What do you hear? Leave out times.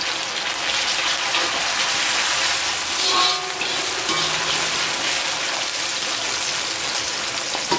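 Sliced onions deep-frying in hot oil in a wok: a steady sizzle.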